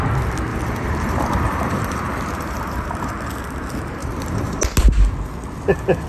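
A capacitor on a burning circuit board bursts with a sharp, loud bang about four and a half seconds in, over the steady hiss and crackle of the fire. A couple of smaller pops follow about a second later.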